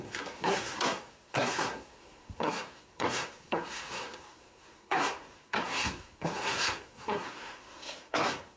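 Bread dough being kneaded by hand on a wooden tabletop: uneven thumps and rubbing pushes of the dough against the wood, about one or two a second.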